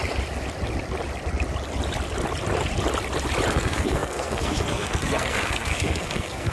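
Riverside ambience: wind buffeting the microphone over the wash of the Rhine lapping at the bank, a steady rushing noise with a fluttering low rumble.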